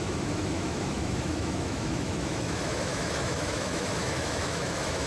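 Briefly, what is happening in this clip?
Large waterfall in full flood, its water rushing with a steady noise like ocean surf.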